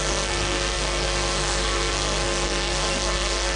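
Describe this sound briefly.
Steady electrical mains hum and hiss from the sound or recording system.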